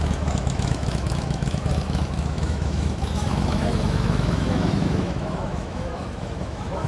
Via di Cavana, Trieste, Italy - monday early evening